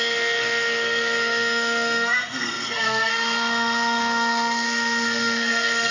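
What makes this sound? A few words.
CNC router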